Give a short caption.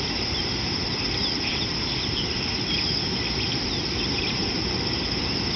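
Steady high insect drone with scattered short chirps over low, steady background noise.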